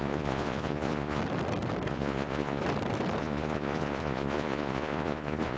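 Steady wind rush on the microphone of a camera moving at highway speed, over road and traffic noise.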